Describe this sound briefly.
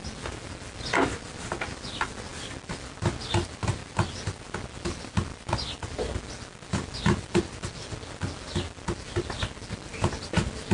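Hands patting, pressing and slapping out bread dough on a floured round wooden board: soft slaps and sharp taps at uneven intervals.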